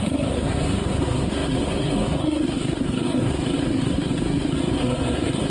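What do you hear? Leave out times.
Dirt bike engine running under way on a rough trail, its note rising and falling as the throttle is opened and closed, heard close up from the rider's own bike.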